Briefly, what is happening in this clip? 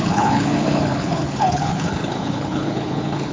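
An engine running steadily, with people talking in the background.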